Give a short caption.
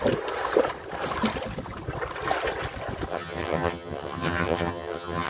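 Wind buffeting the microphone and choppy sea waves splashing against the hull of a small wooden boat, in uneven gusts and slaps.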